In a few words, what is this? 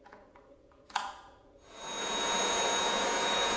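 vacuum cleaner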